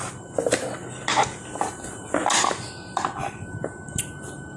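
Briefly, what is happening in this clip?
Adjustable wrench turning a screw extractor anticlockwise into the hub of an LG washing machine's pulsator gear.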